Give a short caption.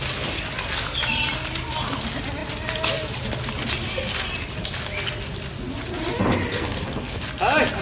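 A herd of goats bleating several times, in scattered calls, as the animals mill about together.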